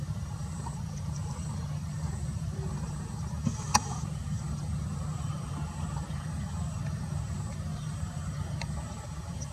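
Jet engines of a Boeing 737 airliner giving a steady low rumble as it taxis slowly, with one sharp click about four seconds in.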